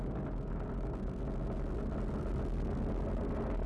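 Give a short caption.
Falcon 9 rocket's first stage, its nine Merlin engines firing during ascent.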